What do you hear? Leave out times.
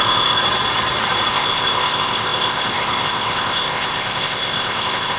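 Metal lathe running steadily while a turning tool cuts along 1018 steel stock, a steady high whine over the machine noise.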